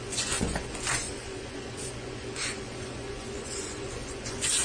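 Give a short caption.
Pages of a large hardcover book being turned by hand one after another.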